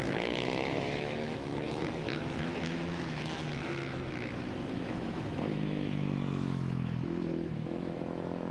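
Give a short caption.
Racing motorcycle engines on a track, several at once, revving up and dropping in pitch again and again as the bikes shift gears and brake into the corners.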